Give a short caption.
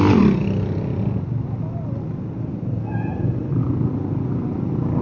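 Street traffic.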